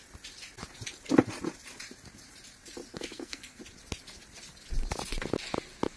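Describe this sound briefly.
Handling noise: light taps, scrapes and clicks as a table-clamp phone stand and the phone are handled.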